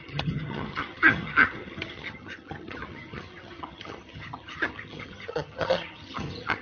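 Domestic ducks quacking in short, scattered calls, with a few dull knocks, the heaviest about half a second in.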